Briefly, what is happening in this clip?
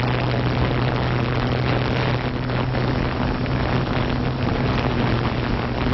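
Multirotor camera drone's propellers and motors running steadily while it hovers: a constant low hum over a continuous hiss, heard close on the drone's own microphone.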